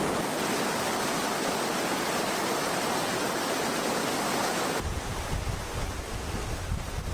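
Steady rushing of a mountain stream. About four and a half seconds in it cuts abruptly to wind rumbling on the microphone.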